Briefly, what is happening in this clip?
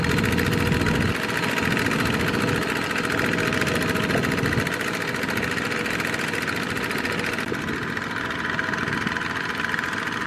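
Small single-cylinder diesel engines of two-wheel tractors running, hauling carts loaded with rice sacks that are bogged in deep mud.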